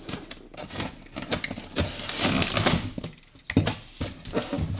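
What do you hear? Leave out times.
Styrofoam packing inserts being pulled apart and handled: irregular rubbing, creaking and light knocks of foam against foam.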